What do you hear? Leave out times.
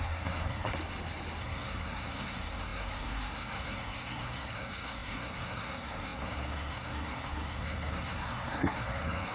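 Cicadas singing in a steady chorus, a continuous high buzz.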